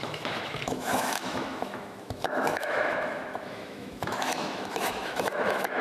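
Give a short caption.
Tap water running onto salmon steaks in a plastic colander in a steel sink.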